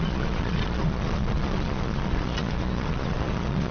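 Small boat's outboard motor running with a steady low hum, under the rush of wind and choppy river water against the hull.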